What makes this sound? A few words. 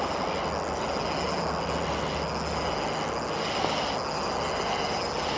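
fishing reel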